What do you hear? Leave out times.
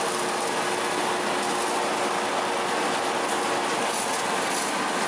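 Blanchard #27-48 vertical-spindle rotary surface grinder running under power, a loud steady mechanical noise with a faint held whine, with coolant splashing into its tank.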